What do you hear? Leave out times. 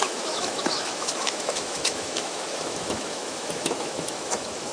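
Small metal parts clicking and tapping irregularly as the Toyota Hilux's front wheel hub is reassembled by hand after a bearing replacement, over a steady background hiss.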